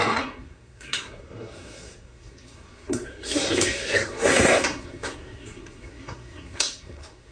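Metal spoons clinking and scraping against bowls during a meal, with a few sharp clicks. About halfway through, two people sip and slurp soup from their spoons.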